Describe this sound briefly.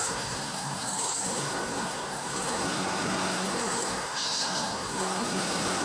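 Outdoor forest ambience.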